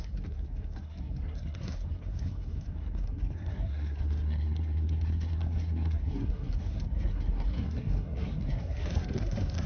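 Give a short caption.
Car engine and tyres on a loose gravel road, heard from inside the car: a steady low rumble with scattered clicks of gravel.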